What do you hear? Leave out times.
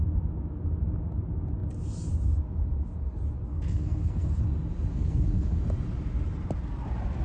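Car driving on a paved road heard from inside the cabin: a steady low rumble of tyres and engine.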